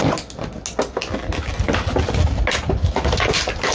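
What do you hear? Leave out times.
Plastic action-figure packaging handled at length, rustling with many quick clicks and snaps, as a figure is worked free of its bands and packing.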